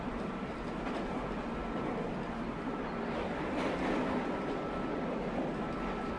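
JR Kyushu 811 series electric train running steadily along the track: a continuous rumble of wheels on rail with faint steady tones, and a couple of light rail-joint clicks about half a second in and again about three and a half seconds in.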